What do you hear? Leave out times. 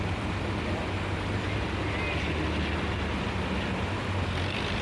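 Oliver Super 77 pulling tractor's engine running hard against a weight-transfer sled.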